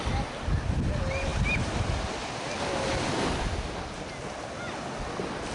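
Small surf washing onto a sandy beach, with wind buffeting the microphone, heaviest in the first half.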